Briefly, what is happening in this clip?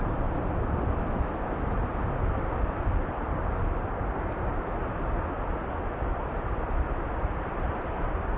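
Black Sea surf, still rough after a storm, breaking and washing over the sand at the water's edge: a steady, loud rush with a deep rumble underneath.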